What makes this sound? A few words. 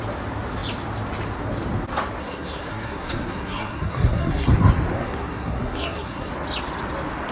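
bird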